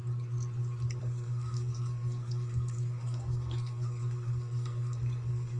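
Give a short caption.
A steady low hum throughout, with faint, irregular clicks of cats chewing and nosing rice and fish in a plastic tray.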